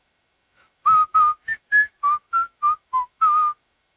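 A person whistling a short tune of nine separate, breathy notes. The tune steps up and then falls back, and the last note is held a little longer.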